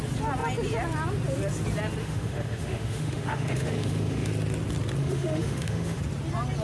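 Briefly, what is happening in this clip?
Roadside market bustle: people talking and bargaining at a street stall over a steady rumble of passing road traffic and motorbikes.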